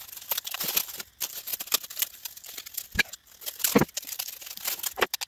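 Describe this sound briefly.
Folded paper crinkling and rustling as a paper accordion is handled, with many irregular sharp clicks and taps.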